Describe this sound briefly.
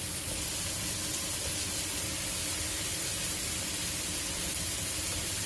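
Diced onion frying in olive oil in a pan, a steady sizzle, with a few sharp ticks scattered through it as raw beef meatballs are set into the pan.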